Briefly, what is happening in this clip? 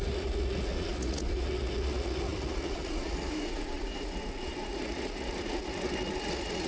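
Ride noise from a bicycle-mounted camera: wind buffeting the microphone and tyres rumbling on the road, with a steady hum and scattered sharp clicks and rattles from bumps.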